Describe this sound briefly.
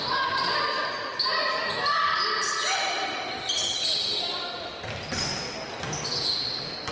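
A basketball bouncing on a wooden gym floor during play, with players calling out, echoing in a large sports hall.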